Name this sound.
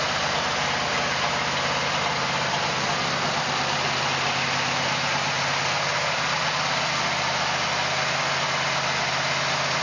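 motorcycle engine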